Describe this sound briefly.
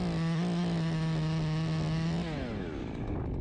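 Muffler-modded Stihl top-handle two-stroke chainsaw cutting a notch into a birch limb.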